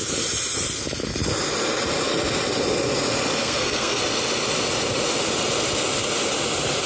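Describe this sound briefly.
Air hissing out of a vinyl inflatable's tail valve as hands squeeze its chambers to deflate it, with handling noise from the vinyl.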